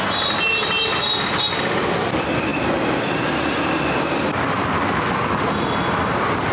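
Steady din of road traffic passing close by, with faint thin high-pitched tones about half a second in and again midway.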